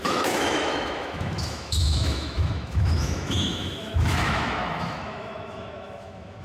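Squash ball being struck by rackets and smacking off the court walls in a rally, a sharp hit every second or so, each one echoing around the court.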